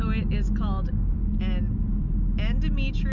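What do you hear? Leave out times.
Steady low road and engine rumble inside the cabin of a moving car, under a woman talking.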